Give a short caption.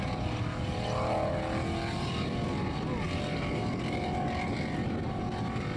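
Holden VP Commodore wagon's 5-litre V8 held at high revs through a burnout, rear tyres spinning and smoking on the bitumen. The revs rise and fall several times over a steady wash of tyre and exhaust noise.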